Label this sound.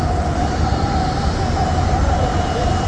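car wash machine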